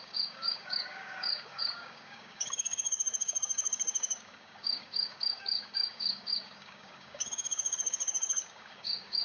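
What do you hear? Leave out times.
Van Hasselt's sunbird (kolibri ninja) singing.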